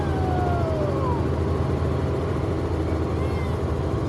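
Helicopter rotor and engine noise heard from inside the cabin: a loud, steady low drone. Near the start a short pitched sound slides downward over about a second.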